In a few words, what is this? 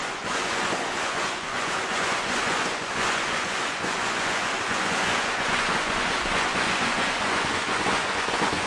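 firecrackers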